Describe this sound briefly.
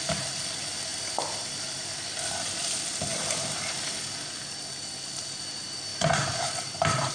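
A spatula scraping and knocking against a frying pan as fried prawns in sauce are lifted out onto a plate.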